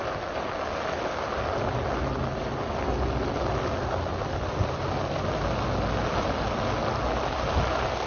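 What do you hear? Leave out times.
Steady heavy rain, with gusts of wind rumbling on the microphone now and then.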